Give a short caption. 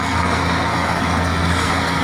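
An engine idling steadily: a low, even hum over a constant hiss. No cat yowls or screams stand out above it.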